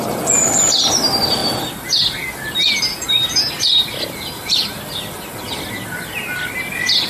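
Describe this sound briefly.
Small garden songbirds chirping and twittering, many short high calls overlapping.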